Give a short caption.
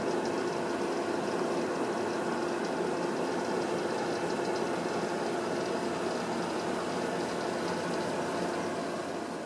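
Machinery of the Arzviller inclined plane's boat caisson lifting the caisson's end gate.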